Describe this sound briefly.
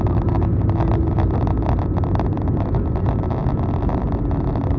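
Airbus A220-300 cabin noise during the landing: a steady low rumble of the Pratt & Whitney PW1500G geared turbofans and airflow, with rapid irregular clicks and rattles throughout.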